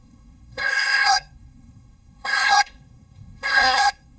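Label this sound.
goose call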